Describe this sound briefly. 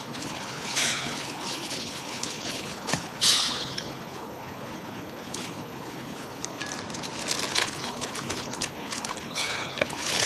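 Eating sounds: chewing and mouth noises, with a few brief crinkles of the thin plastic bags holding the food.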